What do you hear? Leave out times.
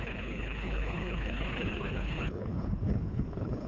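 Rescue helicopter hovering low overhead: dense, steady rotor and engine noise mixed with the rush of its downwash.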